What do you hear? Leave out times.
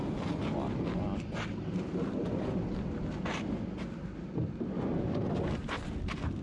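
Irregular knocks and thumps of handling on the hollow plastic hull of a small fishing boat.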